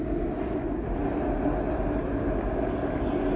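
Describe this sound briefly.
SEPTA Market-Frankford Line ADtranz M4 train running at express speed on elevated track, heard from inside the car: a steady rumble of wheels on rail with a constant hum over it.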